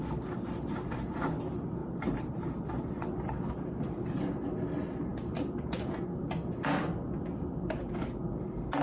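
Soft scraping and light clicking of boiled potato being worked on and scraped off a plastic grater over a wooden cutting board, with a few sharp plastic knocks about six and a half seconds in and again twice near the end.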